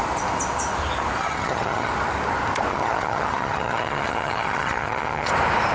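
Steady outdoor background hiss with a few faint, high chirps from small birds, and one sharp click about halfway through.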